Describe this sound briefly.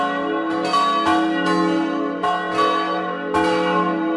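Several swinging bronze church bells ringing together at close range in the bell chamber. Clapper strokes from the different bells overlap in a dense, unbroken peal, each stroke leaving a long ringing hum.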